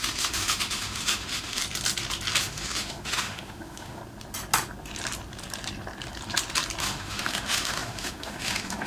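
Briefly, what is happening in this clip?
Plastic food packaging crinkling as it is handled and cut open, in bursts with short pauses.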